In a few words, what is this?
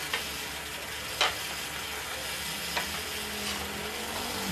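folding stool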